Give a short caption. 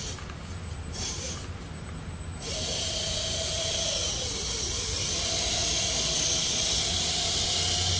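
Steady static hiss, like the audio of an analog FPV video monitor, with a low hum beneath it and a faint whine that wavers in pitch.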